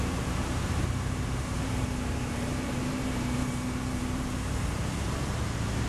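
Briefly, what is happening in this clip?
Cat 320D2 GC excavator's diesel engine running steadily under work, its pitch shifting a little at times, with road traffic passing.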